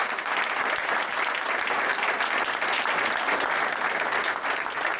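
Audience applauding, many people clapping at once at an even level.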